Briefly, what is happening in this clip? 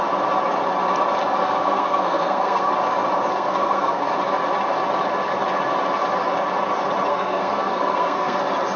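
A steady mechanical hum, even in level throughout, with a few faint ticks.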